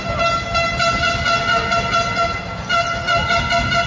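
A horn sounding one steady high note with a brief break about three seconds in, over the murmur of a crowd.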